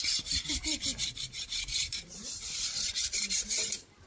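Rapid repeated scraping strokes, stopping near the end.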